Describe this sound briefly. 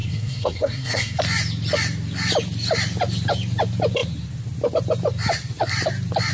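Chickens clucking.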